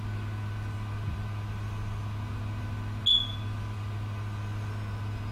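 Steady low hum of a car's cabin while driving, with one short, high-pitched ping a little over three seconds in.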